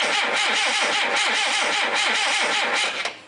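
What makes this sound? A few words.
car engine cranking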